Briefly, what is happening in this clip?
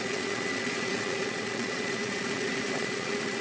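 Cricket bowling machine's spinning wheels running with a steady motor whine.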